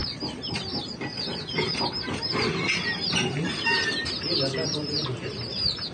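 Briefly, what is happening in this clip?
Chickens.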